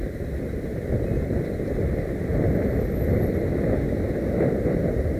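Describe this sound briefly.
Wind rushing over a bike-mounted camera's microphone while cycling on a road, mixed with the rumble of passing car traffic.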